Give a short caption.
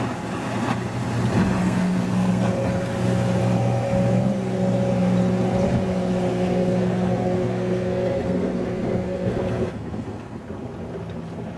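Motorboat engine running steadily at high revs over rushing water and wind noise.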